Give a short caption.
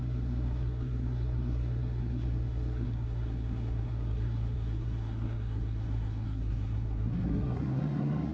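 Yamaha TDM900's parallel-twin engine under way, holding steady revs for long stretches.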